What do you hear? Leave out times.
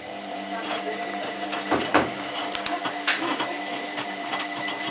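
Hotpoint Aquarius+ WMF740 washing machine turning its drum in the main wash of a cottons 30 programme.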